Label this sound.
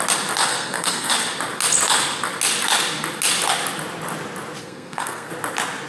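table tennis ball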